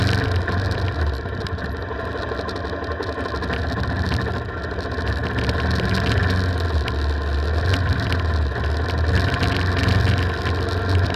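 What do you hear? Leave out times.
Off-road motorcycle engine pulling along a dirt trail.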